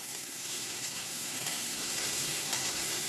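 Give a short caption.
Sliced green bell pepper sizzling and frying in oil in a stainless steel wok, stirred and turned with a spatula scraping against the pan.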